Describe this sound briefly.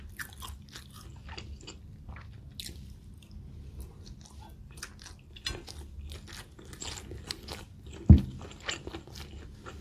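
Close-up chewing and mouth sounds of a person eating minced pork with Thai basil over rice: soft, irregular crunchy clicks.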